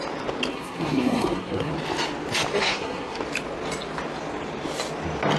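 Eating sounds at a table of acorn kalguksu (noodle soup): chewing and scattered soft clicks of cutlery, with a louder burst of noise near the end.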